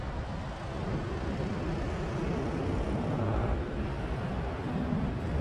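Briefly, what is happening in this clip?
Street traffic heard from a moving bicycle: passing cars and motorcycles over a steady, uneven low rumble, with a few short high chirps now and then.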